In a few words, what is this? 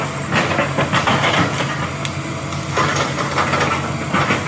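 excavator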